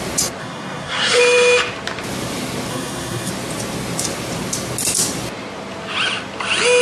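Pen-style electric precision screwdriver driving screws into a BIQU Panda Extruder housing. The motor whirs twice, each run under a second, rising quickly in pitch and then holding steady. A few sharp clicks fall between the runs, the loudest about four and a half seconds in.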